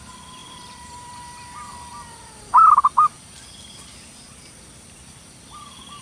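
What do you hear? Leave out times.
Female zebra dove calling.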